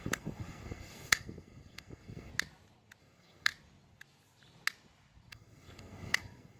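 Plastic rocker and slide switches on a motorcycle handlebar switch block (Hi/Lo headlight switch) being flicked with a thumb, giving sharp clicks roughly once a second with fainter clicks between.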